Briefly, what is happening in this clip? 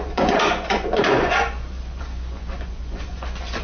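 Unpacking and handling sounds: scattered knocks and clacks of plastic parts and packaging set down on a wooden bench.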